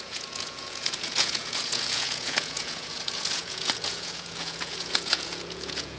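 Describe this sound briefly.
Clear plastic bag crinkling and rustling as it is handled and pulled off a plastic-wrapped parcel, with many sharp crackles.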